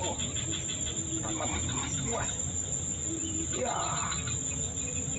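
Insects trilling in one steady, high-pitched drone that does not let up, under a man's short exclamations.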